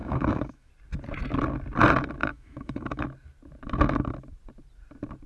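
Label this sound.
breathing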